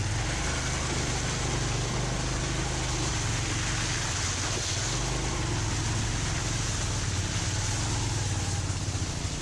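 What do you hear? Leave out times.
Motorcycle engine running steadily while riding.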